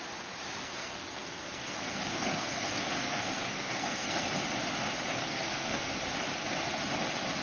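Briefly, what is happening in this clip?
A tall waterfall plunging into its pool: a steady rush of falling water, running strongly after a week of heavy rain.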